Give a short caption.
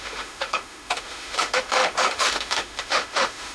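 Sharp taps and knocks of hand tools at work, irregular and often in runs of several quick strokes.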